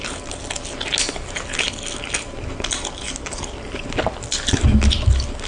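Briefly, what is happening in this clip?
Close-miked eating of a plate of tomato-sauce jack mackerel, fries, bok choy and rice: chewing and biting with many crisp crunches and wet mouth clicks.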